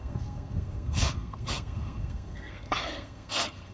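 A crying girl sniffling: several short, sharp sniffs spaced about half a second to a second apart.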